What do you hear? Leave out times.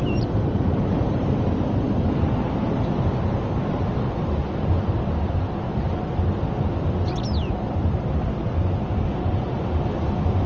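Steady low road rumble of a car driving, tyre and engine noise heard inside the cabin.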